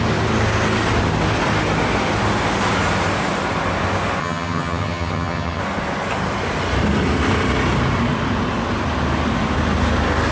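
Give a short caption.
City street traffic: cars and motor scooters passing on a wide road. Several vehicles swell past in turn over a steady traffic noise, with engines running close by.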